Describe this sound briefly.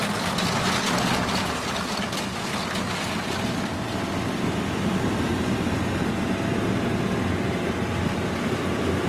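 Tractor engine running a tractor-mounted stone crusher, a steady mix of engine noise and dense grinding clatter from the machine.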